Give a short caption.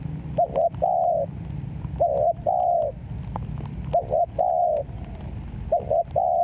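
Spotted dove cooing its repeated phrase, two quick notes and a longer rolling coo.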